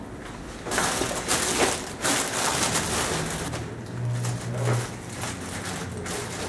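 Thin plastic sheet crinkling in repeated irregular bursts as it is folded and pressed around a cake by hand, starting about half a second in.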